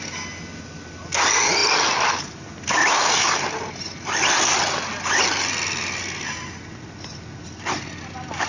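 Small nitro engine of a 1/10-scale RC monster truck revving in four throttle bursts of about a second each as the truck drives. Two sharp clicks come near the end.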